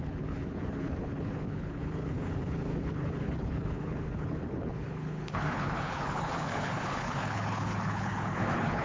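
Cars cruising on a highway: a steady engine drone over road noise. About five and a half seconds in it cuts abruptly to louder wind and road rush, as from inside a moving car, with the engine still droning underneath.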